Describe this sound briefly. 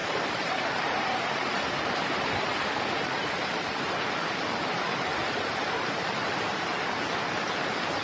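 Steady rush of muddy floodwater running fast across a road and pouring over its edge, an even continuous water noise.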